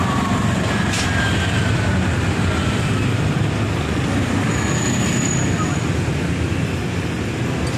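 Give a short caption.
Steady low rumble of road traffic.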